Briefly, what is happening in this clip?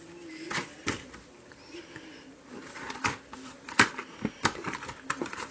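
Light, scattered clicks and taps from handling a stiff glossy photo-display board and other packaged items.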